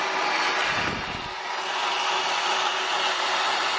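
Element 75 magnetic drill's electric motor running steadily with a whirring hiss, with a brief dull bump and dip in level about a second in.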